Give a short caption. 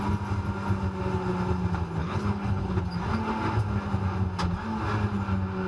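Renault Clio Cup race car's 1.3-litre turbo four-cylinder heard from inside the cockpit.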